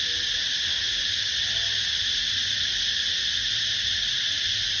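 Loud insect chorus in tropical vegetation, a continuous high-pitched drone that holds steady throughout.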